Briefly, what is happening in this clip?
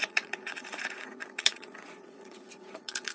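Irregular light clicks, taps and rattles of hard plastic and metal parts being handled in a Triumph Daytona 675's open airbox.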